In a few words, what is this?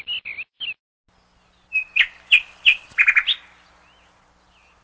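bird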